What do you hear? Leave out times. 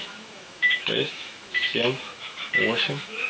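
Keypad key tones of a Panasonic KX-TG2511 cordless phone handset.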